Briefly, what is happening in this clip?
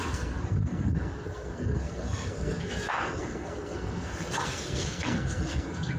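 Scattered rustles, soft knocks and taps of hands working potting soil and brushing the large leaves of a Monstera as it is set upright in its pot.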